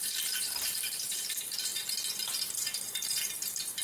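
Fish frying in hot oil: a steady crackling sizzle.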